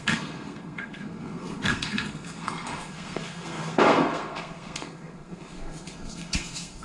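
Scattered light clicks and taps of hands and tools working on a light fixture's wiring while wires are spliced, with one louder knock about four seconds in.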